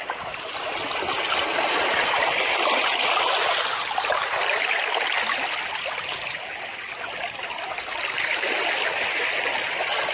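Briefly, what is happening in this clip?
Sea waves breaking on a rocky shore and draining back between the rocks as a steady wash.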